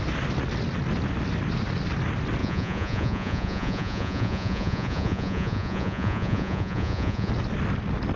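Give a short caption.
Steady wind buffeting on an action camera's microphone at highway speed, with motorcycle engine and tyre noise underneath.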